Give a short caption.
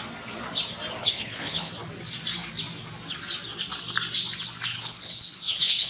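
Many small birds chirping and twittering in quick, irregular short calls, over a faint low steady hum.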